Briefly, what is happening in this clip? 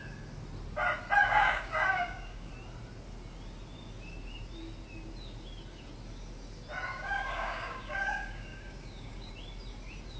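Roosters crowing.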